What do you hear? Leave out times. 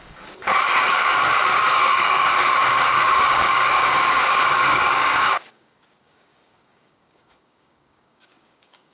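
Small bench milling machine running, an end mill taking facing cuts on a small metal bearing-cap casting held in a vise.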